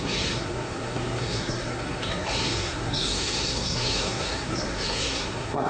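Fingertips rubbing liquid foundation into the skin of the chest, a soft swishing that comes and goes. A few faint, short bird chirps sound in the background.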